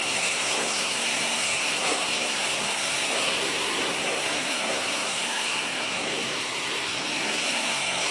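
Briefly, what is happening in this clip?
Handheld hair dryer running with a steady hiss as hair is blow-dried.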